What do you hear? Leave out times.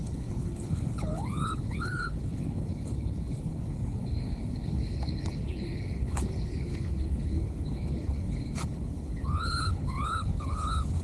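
Baby macaque calling: short, rising, squeaky cries in four bouts of two to four calls each.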